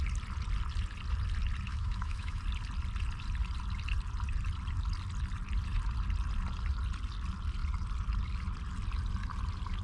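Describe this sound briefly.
Small woodland stream trickling steadily over leaves and sticks in its bed.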